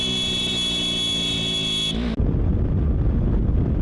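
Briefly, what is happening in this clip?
Motorcycle engine in traffic, revving up and down as the rider accelerates and shifts.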